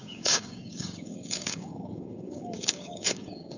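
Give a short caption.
Heavy curved knife chopping into the dry fibrous husk of a mature coconut, a string of sharp, uneven chops, with husk fibres torn away by hand.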